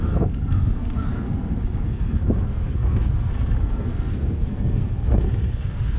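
Strong wind buffeting the microphone, a steady low rumble, with a couple of short bird calls about half a second in.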